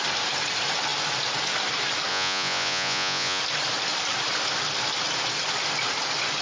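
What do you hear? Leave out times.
Steady trickling, splashing hiss of running water from a reef aquarium's circulation and overflow plumbing.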